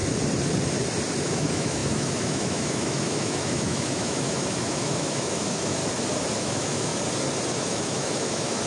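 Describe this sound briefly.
Waterfall pouring over a rock ledge close to the microphone.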